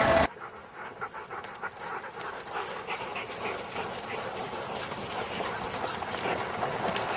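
Sled dogs howling and yipping loudly, cut off suddenly under half a second in; then sled dog puppies panting as they run in harness, over a rough crackling hiss that grows louder toward the end.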